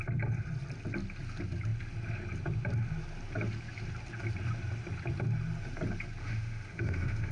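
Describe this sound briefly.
Single scull under way.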